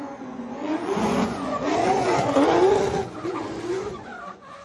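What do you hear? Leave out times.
A car drifting: its engine revving up and down while the tyres squeal and slide.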